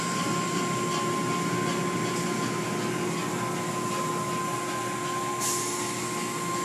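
Automatic car wash heard from inside the car: soft-cloth strips swishing and slapping over the windshield with water spraying, over a steady machine hum that gains a second, lower tone about half a second in.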